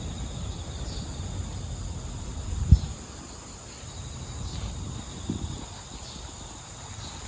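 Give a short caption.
Outdoor ambience: a steady high insect trill over a low rumble.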